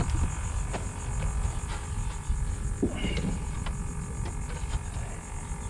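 Steady low rumble of wind on the microphone in the open air, with a few faint light knocks and a brief faint sound about three seconds in.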